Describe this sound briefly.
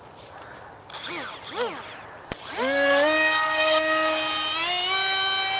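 Small brushless electric motor (24 g, 3000 kV Turnigy) on a Wing Wing flying wing, spinning a 5043 pusher propeller that the owner calls a little unbalanced.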